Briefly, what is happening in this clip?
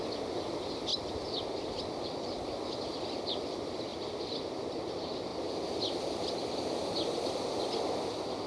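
Forest ambience.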